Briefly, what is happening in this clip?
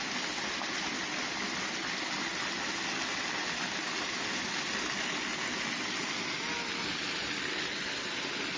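Waterfall pouring close by.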